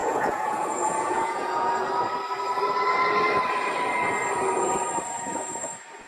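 Electric skateboard riding at speed: the motor's steady whine drifts slightly up and down in pitch, over the rush of the wheels on the road.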